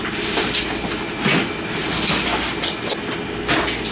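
A few faint knocks and clicks from dishes and utensils being handled in a kitchen, over a steady low room hum. The strongest knock comes about one and a half seconds in.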